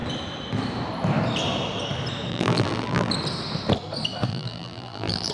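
Live basketball play on a hardwood gym court: sneakers squeaking in short, high squeals, the ball bouncing with a few sharp knocks, and scattered player voices, all echoing in a large hall.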